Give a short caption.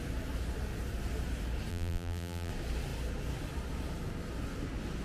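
Street traffic in Manhattan: a steady low rumble of vehicle engines with a wash of road noise, holding even without a break.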